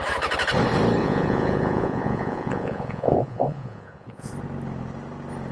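Motorcycle engines running at a standstill. The engine revs up briefly near the start, settles into a steady idle, and is blipped twice in quick succession a little past the middle before idling on.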